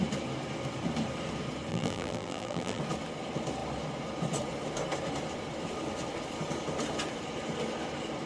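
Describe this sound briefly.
Railway passenger carriage rolling along the track: a steady rumble of the wheels on the rails, with scattered irregular clicks and knocks.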